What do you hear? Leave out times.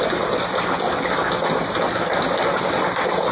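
A litter of Scottish terrier puppies lapping and slurping milk together from one shallow dish: a steady, dense run of many small wet clicks.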